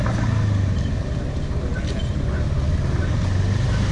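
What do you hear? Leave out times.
Motorbike engine running steadily at low speed, heard from the bike itself, over low rumbling road and wind noise.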